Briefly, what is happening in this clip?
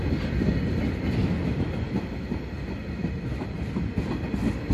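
A freight train's wagons rolling steadily past on the track, a continuous rumble with wheels clacking over rail joints.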